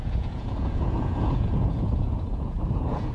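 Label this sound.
motorcycle engine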